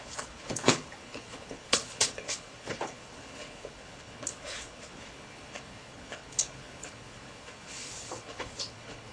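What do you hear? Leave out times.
Close-miked eating: a bite of a Subway steak and cheese sandwich being chewed, with irregular crunches and wet mouth clicks.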